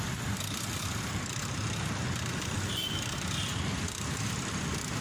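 Steady rushing roar of a hand-cranked forge blower driving air into a small charcoal fire where brass is being melted in a crucible.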